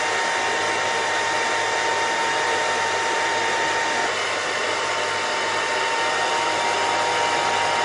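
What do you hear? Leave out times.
Steady white noise for relaxation and sleep.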